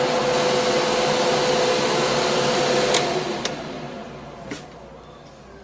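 A small electric blower motor, of the hair-dryer kind, running with a steady hiss and hum, then switched off with a click about three seconds in and winding down over the next couple of seconds.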